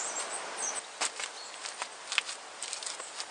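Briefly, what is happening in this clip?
Wet straw-and-clay daub being worked by hand onto a woven wattle wall: a soft smearing rustle.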